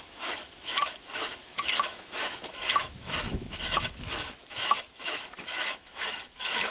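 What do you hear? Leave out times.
Wooden frame saw cutting through a log by hand.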